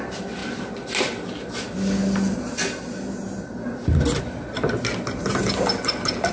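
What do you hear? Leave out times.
Fork beating French toast egg batter in a bowl.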